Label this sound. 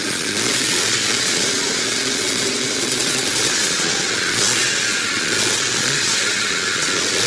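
motorcycle engines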